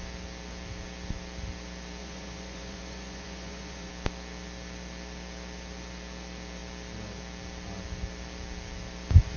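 Steady mains hum on the sound system's microphone line, with a few soft knocks and one sharp click about three and a half seconds in. Near the end come loud low thumps from a handheld microphone being handled.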